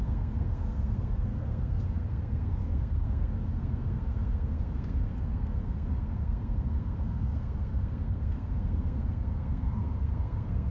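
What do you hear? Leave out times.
Steady low rumble of running noise heard inside an E5-series Shinkansen car.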